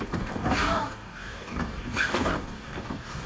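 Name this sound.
hot tub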